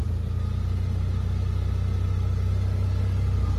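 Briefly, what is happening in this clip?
CFMoto ZForce 950 side-by-side's engine running as it drives along a paved road, heard from the driver's seat: a loud, steady low drone that shifts slightly a few times as the throttle changes.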